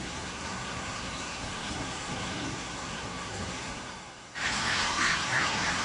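Steady outdoor background noise, then an abrupt jump about four and a half seconds in to louder background with distant voices.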